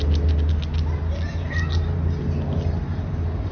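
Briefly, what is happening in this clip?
Squirrel gnawing the hard shell of a black walnut with its teeth.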